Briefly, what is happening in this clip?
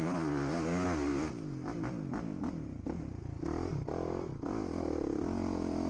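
On-board sound of a Honda enduro dirt bike's engine ridden hard over dirt trails, its revs rising and falling constantly with throttle and gear changes.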